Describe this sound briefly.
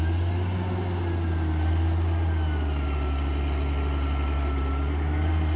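Bulldozer's diesel engine running under work.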